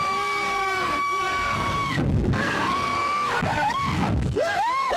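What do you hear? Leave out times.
Thrill-ride riders screaming.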